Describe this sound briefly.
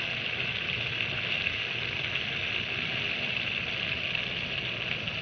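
Flour-coated chicken pieces deep-frying in hot cooking oil: a steady sizzle and bubbling.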